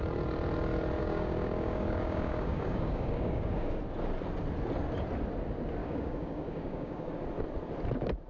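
Suzuki Raider R150 motorcycle running on the road under wind and road noise, its engine note falling slightly in the first few seconds as it eases off. Two short sharp knocks come near the end, and the sound drops as the bike slows to a stop.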